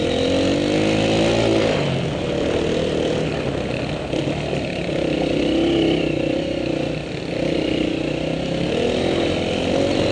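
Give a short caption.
Honda CRF230 dirt bike's single-cylinder four-stroke engine heard from on board, revving up and easing off again and again as it is ridden along a rough trail, with several rising pulls through the gears.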